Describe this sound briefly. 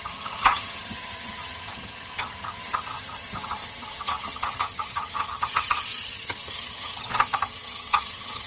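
K'nex revolving ball lift running: a steady whir from the turning wheel under irregular sharp clicks and knocks as the plastic balls rattle against the K'nex rods and connectors.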